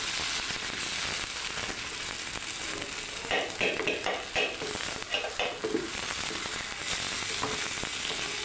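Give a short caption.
A paratha frying in butter on a flat tawa griddle over a gas burner, sizzling steadily. Now and then a spoon scrapes and taps across the bread as it spreads the butter.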